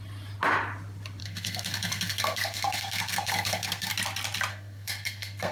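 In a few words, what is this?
spoon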